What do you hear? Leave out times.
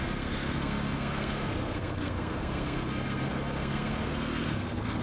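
Enduro dirt bike engine running as it is ridden, its revs rising and falling with the throttle.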